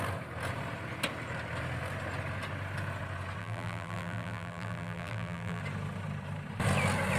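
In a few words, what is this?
backhoe loader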